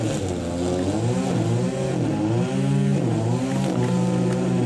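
A small engine running with its speed and pitch wavering up and down about once a second, with a few light clicks over it.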